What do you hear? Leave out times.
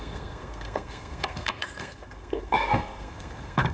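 Kitchen knife cutting through the neck of a tromboncino squash on a wooden chopping board: a few sharp clicks and knocks of blade and squash against the board.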